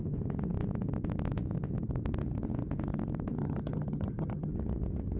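Space Shuttle Atlantis launch rumble heard from miles away: a loud, deep rumble broken by rapid, irregular sharp crackles from the rocket exhaust.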